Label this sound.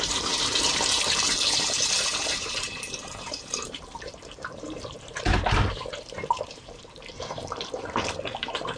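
water pouring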